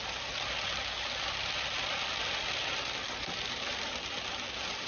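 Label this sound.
rain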